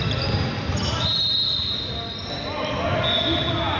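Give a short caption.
Live basketball play on a hardwood gym floor: the ball dribbling, sneakers squeaking in short sharp bursts, and players calling out, all echoing in the large hall.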